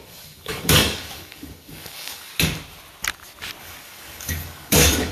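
Sheet-metal door of a home electrical breaker panel being unlatched and swung open: a series of clicks and knocks, the loudest about a second in and again near the end.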